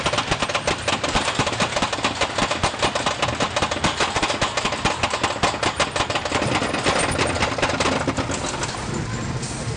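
Roller coaster train climbing a chain lift hill, the lift chain and anti-rollback ratchet clattering in rapid clicks. The clatter thins out about seven seconds in as the train nears the crest.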